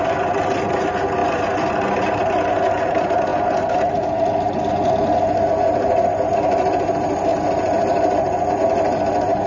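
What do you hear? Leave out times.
Bench drill press motor running steadily while a small twist bit cuts through the wall of a square hollow steel tube.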